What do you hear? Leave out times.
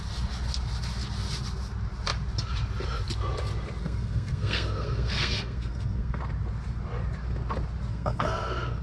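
Scattered clicks and rustles of hoses and fittings being handled in a car's engine bay, over a steady low hum.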